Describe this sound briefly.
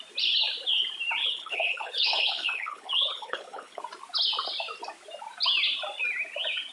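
A chorus of songbirds singing in woodland: several birds at once.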